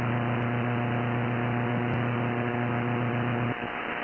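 Shortwave AM receiver audio from an SDRplay RSPdx software-defined radio: steady static hiss with a strong hum, cut off above about 3 kHz. Near the end it drops out briefly twice, with a click, as the receiver is retuned to 10 MHz, where the time station WWV is only weakly heard.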